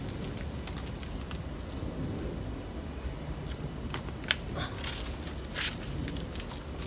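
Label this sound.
climber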